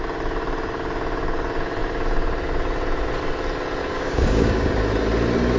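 Mitsubishi Lancer Evolution's turbocharged four-cylinder engine idling steadily after a cold start; about four seconds in its sound turns deeper and fuller.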